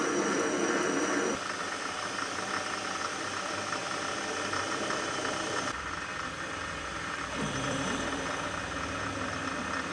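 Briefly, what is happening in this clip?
A small metal lathe runs with a steady high whine while a turning tool cuts a metal shaft.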